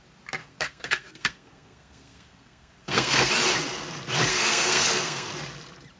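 Electric blender blending a thick sauce to mix in salt just added: a few sharp plastic clicks as the jar is handled, then the motor runs loudly for about three seconds, stops briefly and runs again for a short pulse.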